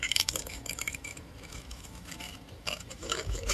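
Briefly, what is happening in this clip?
Plastic-handled scissors snipping through a small piece of white paper.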